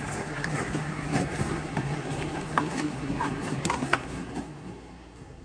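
Horse nosing and eating in a plastic feed tub: irregular sharp clicks and knocks of muzzle and teeth against the plastic. Under them runs a steady low hum that fades out near the end.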